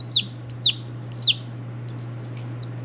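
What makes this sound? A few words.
chick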